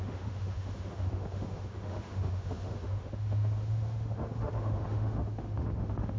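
Wind noise buffeting the microphone over the steady low drone of a chase boat's motor and the rush of water alongside.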